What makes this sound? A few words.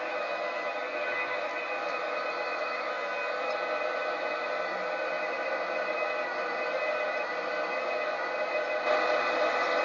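lathe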